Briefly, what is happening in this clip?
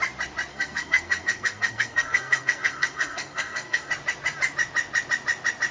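Male woodpecker calling insistently.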